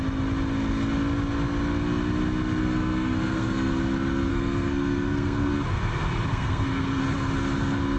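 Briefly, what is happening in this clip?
Motorcycle engine pulling through the gears while riding.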